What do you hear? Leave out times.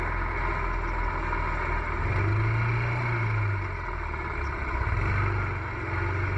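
ATV engine running steadily.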